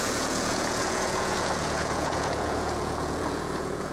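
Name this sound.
ambience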